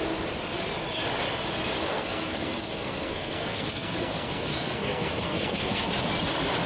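Freight train of autorack cars rolling past close by: a steady, continuous rumble and clatter of steel wheels on the rails.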